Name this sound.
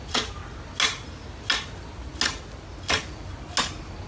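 hoe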